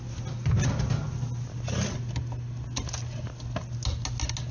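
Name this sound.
fridge compressor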